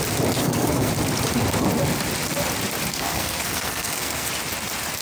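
Thunderstorm: steady rain with scattered close drop hits, under a low rumble of thunder that fades about two seconds in.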